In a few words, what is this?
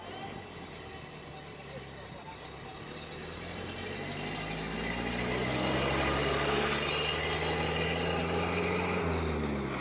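engine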